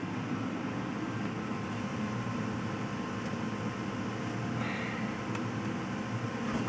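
A steady machine hum, like a fan running, with a single sharp knock near the end.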